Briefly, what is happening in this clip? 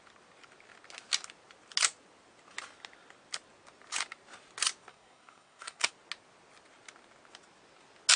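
Brother KH801 knitting machine carriage being handled: a dozen or so sharp, irregular mechanical clicks and clacks as its parts and settings are worked by hand.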